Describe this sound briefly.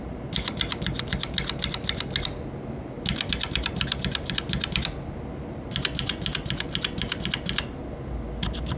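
Mechanical keyboard switches on an acrylic-cased switch tester with thin plastic keycaps, pressed in rapid runs of keystrokes close to a microphone, one switch after another.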